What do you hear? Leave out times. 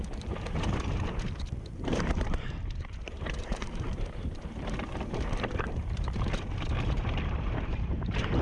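Wind buffeting a handlebar-mounted GoPro's microphone as a mountain bike rides fast down a dirt singletrack, with the bike knocking and rattling over bumps in the trail.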